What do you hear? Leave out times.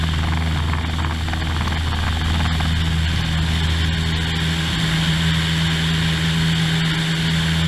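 Single-engine Cessna's piston engine and propeller running at takeoff power through the grass-strip takeoff roll and climb-out: a loud, steady drone with wind rush over the fuselage.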